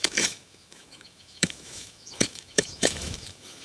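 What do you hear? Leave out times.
Irregular crunching, snapping and rustling of sweet potato vines and soil being handled during the harvest.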